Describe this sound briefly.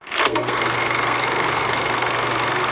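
Film projector running.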